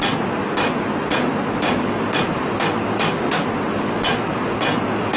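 A Chinese cleaver striking peeled ginger against a wooden cutting board, about two sharp knocks a second, crushing the ginger.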